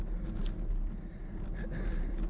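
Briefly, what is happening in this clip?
Steady low wind rumble on the microphone of a camera carried on a moving bicycle, over road and tyre noise from the climb, with scattered light clicks.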